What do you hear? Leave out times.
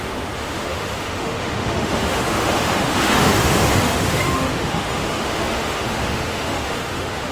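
Sea surf washing onto a beach.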